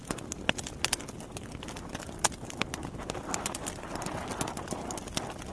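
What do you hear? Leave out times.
Sausages on metal skewers sizzling over a charcoal grill, with dense, irregular crackling and popping from fat spitting onto the hot coals.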